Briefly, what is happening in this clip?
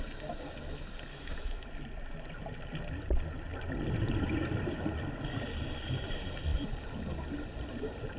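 Scuba regulator breathing heard underwater: a burst of exhaled bubbles.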